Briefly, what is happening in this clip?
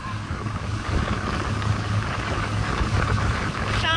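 Outboard motor running steadily at speed, a low hum under the rush of water in the boat's wake and wind on the microphone.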